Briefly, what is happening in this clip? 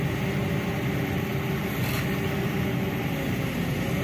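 Kobelco SK200 hydraulic excavator's diesel engine running steadily under load while its arm pushes against a coconut palm.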